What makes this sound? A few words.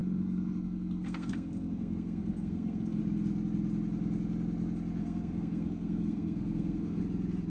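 car engine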